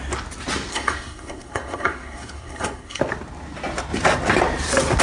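Plastic blower housing of a Briggs & Stratton twin-cylinder engine being worked down over the engine: scattered light clicks and knocks of plastic against the engine as it is shifted into line, with one louder knock near the end.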